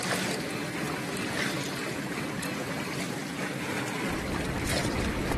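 Water rushing along the hull of a sailboat under way, a steady hiss, with a low rumble coming in about four seconds in.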